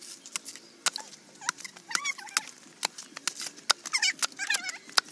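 Handmade billhook chopping and shaving the husk of a young green coconut: about a dozen quick, sharp chops at an uneven pace. Several high, wavering whines sound between the chops, mostly in the second half.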